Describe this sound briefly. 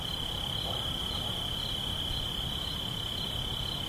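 An insect trilling steadily at one high pitch over a faint background hiss.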